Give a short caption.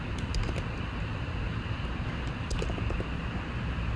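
Typing on a computer keyboard: irregular runs of key clicks with short pauses between them, over steady background noise.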